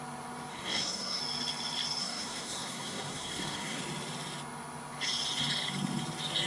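A large square woodturning scraper shearing a light finishing cut on a wooden canister spinning on a lathe: a scraping hiss with a thin high singing tone. It comes in two passes, with a short break about four and a half seconds in, over the steady hum of the running lathe.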